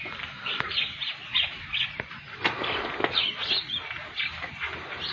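Small birds chirping in quick, short, high notes, one after another, with a few light clicks among them.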